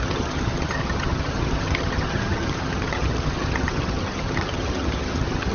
fallen tree, Piramida, Slovenia - creaking tree, umbrella